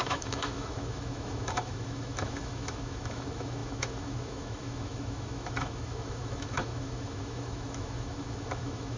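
About a dozen faint, irregular clicks and taps of multimeter test probe tips touching component leads and solder joints on a circuit board, over a low steady hum.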